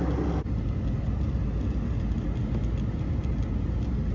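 Steady low rumble of an airliner's engines and airflow heard inside the cabin from a window seat, with the plane descending on approach over the city. The higher part of the noise drops away abruptly under half a second in.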